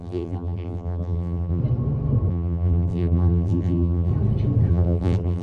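Cabin running noise of a Keihan limited express train: a low rumble from the moving train that grows louder about one and a half seconds in, with a thin steady high tone above it.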